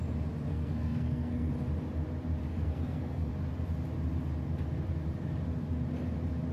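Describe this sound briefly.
Inside an Optare Solo M950 midibus under way: the diesel engine and drivetrain run with a steady low rumble, and a few short knocks and rattles come through the cabin.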